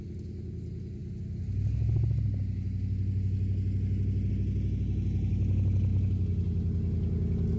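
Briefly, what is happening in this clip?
Dodge Ram 1500 pickup's V8 engine running close by as the truck drives slowly over grass.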